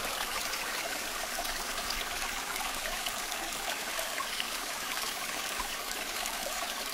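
Small tiered terracotta-pot waterfall fountain: water trickling and splashing steadily from the upper pot into the saucer below.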